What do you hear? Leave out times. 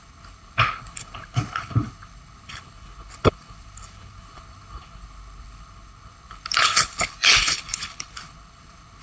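Hands squishing and pressing glitter-coated glossy slime.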